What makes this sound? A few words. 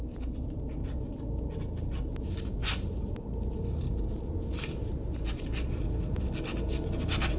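pen scratching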